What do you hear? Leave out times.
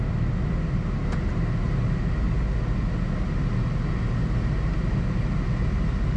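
Road and engine noise of a car heard from inside the cabin while driving.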